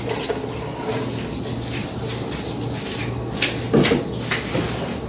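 A few faint clicks and one dull knock about four seconds in, from handling things on a desk while the lighting is being changed, over a steady low hum.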